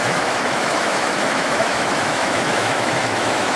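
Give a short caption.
Steady rush of flowing river water, an even hiss with no change in level, starting and stopping abruptly at edits.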